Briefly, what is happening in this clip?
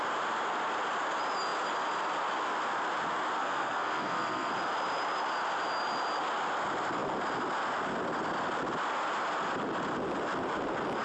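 Steady roar of city traffic mixed with the running of demolition excavators, heard from high above, with a few faint high squeals now and then.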